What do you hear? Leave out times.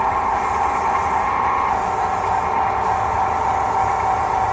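Wood lathe motor running steadily with a low hum while the purpleheart handle spins and is polished with sanding paste on a cloth.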